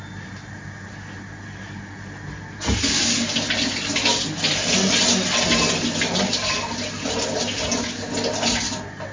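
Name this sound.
water tap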